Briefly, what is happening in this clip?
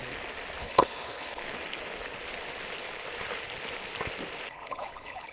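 Chicken pieces frying in butter in a wide pan.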